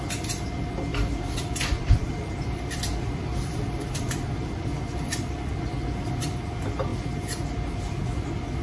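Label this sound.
knife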